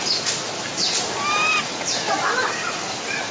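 A baby long-tailed macaque giving two short high-pitched coo calls about a second and a half apart, each a single slightly falling note.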